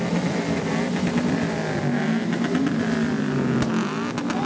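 Car engines held at high revs and revved up and down, loud and sustained, with a few sharp pops about four seconds in.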